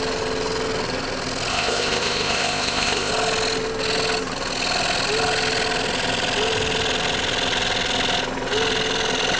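Scroll Pro scroll saw running steadily as its blade cuts fretwork in a thin wooden blank, a continuous buzzing hiss that dips briefly twice.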